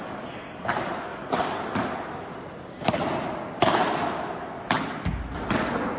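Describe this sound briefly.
Padel rally.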